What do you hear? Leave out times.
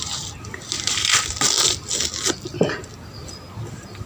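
Chicken skin tearing as it is pulled off the carcass by hand.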